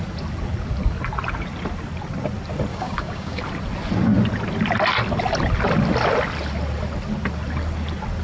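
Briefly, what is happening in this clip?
Canoe on a creek: a few paddle strokes splashing in the water.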